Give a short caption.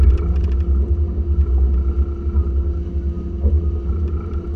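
Twin Yamaha 350 hp V8 four-stroke outboards running under way at a steady speed. They make a constant drone with one clear steady tone, over a heavy low rumble.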